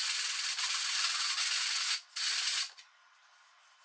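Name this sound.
woodworking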